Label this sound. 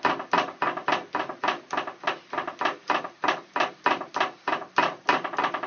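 canvas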